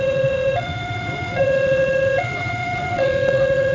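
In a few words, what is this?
level crossing alarm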